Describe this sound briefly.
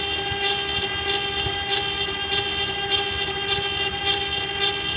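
CNC router spindle running with a steady whine while its engraving bit grinds into a stone slab.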